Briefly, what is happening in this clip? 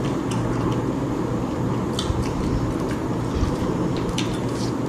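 Eating sounds: scattered soft, wet squishes and small clicks of food being handled and chewed, over a steady low hum.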